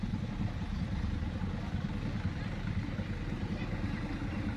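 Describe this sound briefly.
Vehicle engine running steadily at a low pitch, with people's voices in the background.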